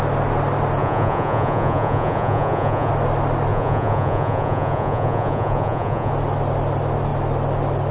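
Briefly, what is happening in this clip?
Steady low hum and rumble with a hiss above it, unchanging throughout.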